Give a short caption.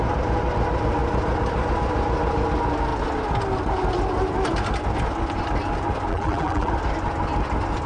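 Vintage John Deere two-cylinder tractor engine running steadily under load with a fast, even putter while pulling a wagon.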